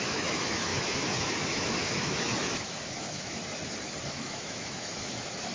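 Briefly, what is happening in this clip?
Steady rushing of white water cascading over rocks.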